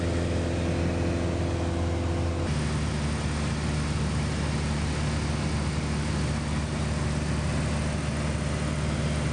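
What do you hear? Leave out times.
Steady drone of a single-engine light aircraft's engine and propeller, heard inside the cockpit in flight.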